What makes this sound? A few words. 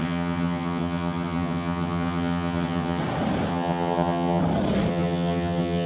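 traffic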